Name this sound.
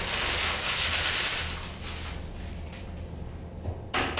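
paper, keyboard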